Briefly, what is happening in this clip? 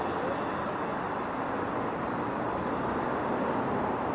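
Street traffic.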